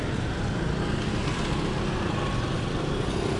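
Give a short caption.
Close-range street traffic: motorcycle and car engines running and passing in a steady low rumble.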